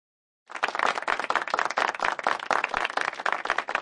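An audience applauding, many hands clapping together, starting abruptly about half a second in after a moment of silence.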